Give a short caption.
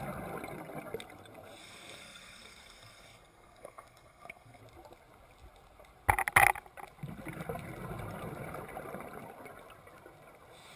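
Scuba diver breathing through a regulator underwater: a short hissing inhale.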